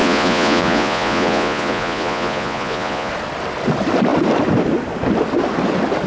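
Underwater water noise: a steady hiss that slowly fades, with scattered bubbly pops and crackles, the loudest a little past three and a half seconds in.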